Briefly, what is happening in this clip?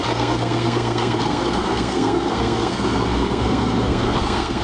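Large truck-mounted wood chipper running steadily under load with its crane grapple feeding a log into the infeed: a constant engine drone with a low steady hum.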